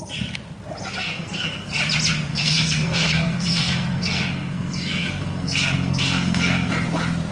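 Short high-pitched animal calls repeating about twice a second, starting about one and a half seconds in, over a steady low hum.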